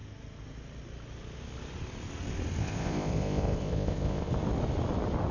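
Motorcycle on the move: the engine running under wind rushing over the microphone, getting louder about two seconds in as the noise spreads from a low rumble to a full rush.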